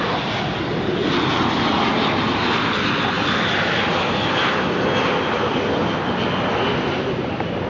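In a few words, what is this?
turboprop aircraft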